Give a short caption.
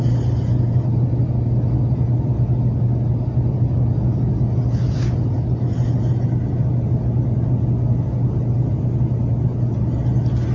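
A steady low rumble, with a few faint clicks here and there.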